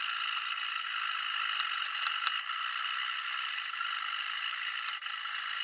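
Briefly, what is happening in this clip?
A sharpening stone stroked along a knife blade clamped in a guided rod sharpener: a continuous high scraping with a steady ringing from the blade.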